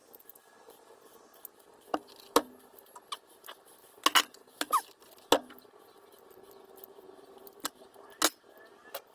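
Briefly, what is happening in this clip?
Handling noise from rubber fuel hose and a black air-cleaner backing plate: about a dozen light, scattered clicks and knocks at irregular moments as the hose is worked through the plate's rubber grommets.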